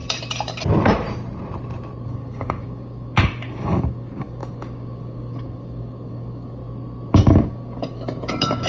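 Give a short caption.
Dishes and cutlery clattering, with sharp knocks scattered throughout and a few short bursts of running water over a steady low hum.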